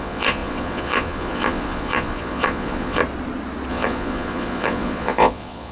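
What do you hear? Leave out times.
A knife chopping garlic cloves on a wooden cutting board.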